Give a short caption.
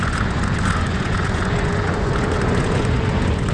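Wind rush buffeting the microphone while riding a 2022 Yamaha Zuma 125 scooter at road speed, its single-cylinder engine running steadily underneath with a faint steady whine.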